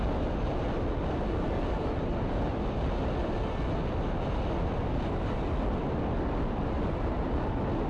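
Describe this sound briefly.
Loud, steady rush of wind on an action camera's microphone, mixed with the rumble of a mountain bike's tyres on a dry dirt trail during a fast descent, with a few sharp clicks from the bike or from stones.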